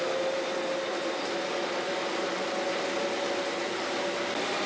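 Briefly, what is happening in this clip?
1928 Brill Model 75 railcar running along the line, heard from inside its driving cab: a steady engine drone with wheel and track noise.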